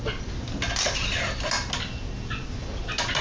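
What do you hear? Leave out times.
Ticking of a bicycle's loud-clicking "jangkrik" freehub as its pawls ratchet while the hub is turned by hand. Scattered sharper metal clicks and clinks come with it.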